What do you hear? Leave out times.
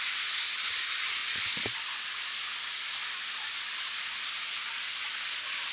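Shower running, its spray hissing steadily onto a tiled shower floor where the water stands in a pool instead of draining.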